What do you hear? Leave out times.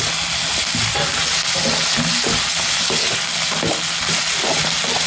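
Carrot strips, onion and ginger frying in a hot pan, a steady sizzle with scattered scrapes and taps of a spatula stirring them against the pan.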